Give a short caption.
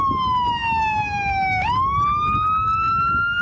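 A siren wailing.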